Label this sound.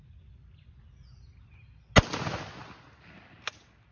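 shotgun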